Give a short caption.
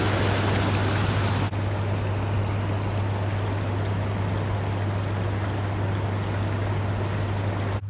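Water rushing past a moving boat on a river, with a steady low hum underneath.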